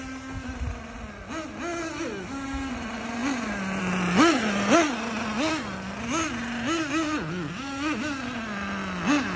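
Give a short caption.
Small two-stroke nitro glow engine of a Kyosho 1/10-scale on-road RC car running on a test drive after its seized engine was serviced.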